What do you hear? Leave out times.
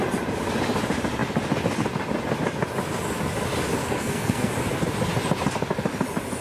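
Freight train of open gondola wagons rolling past close by, the wheels clattering steadily over the rail joints, with a faint steady whine above the rumble.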